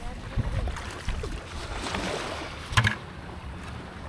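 Wind buffeting the microphone in a steady low rumble, with one sharp knock about three seconds in as a white plastic bucket is handled.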